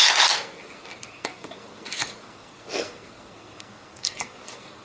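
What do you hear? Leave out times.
Cordless drill boring out a broken exhaust-manifold stud in a small-block Chevy cast-iron exhaust manifold with a 7/32-inch bit, run in bursts.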